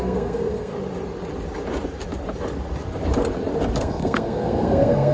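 Club Car golf cart driving, its drivetrain whine sinking in pitch and then climbing again near the end over a steady low rumble, with scattered rattling clicks.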